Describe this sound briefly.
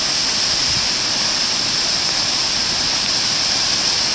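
Floodwater pouring over a low river dam: a steady, unbroken rush of falling water from a river running high and brown in flood.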